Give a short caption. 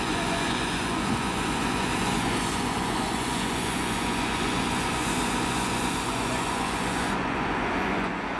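A fire engine running steadily at the scene, giving a continuous engine noise, with voices talking in the background.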